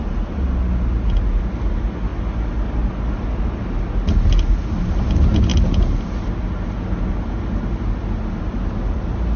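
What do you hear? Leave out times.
Road and engine noise heard inside a moving car's cabin: a steady low rumble, with a few louder swells or bumps.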